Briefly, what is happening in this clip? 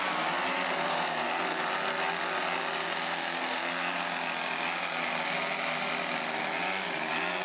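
Many large radio-controlled aerobatic airplanes hovering nose-up at once, their engines and propellers running together steadily, with many pitches wavering up and down as the throttles are worked to hold the hover.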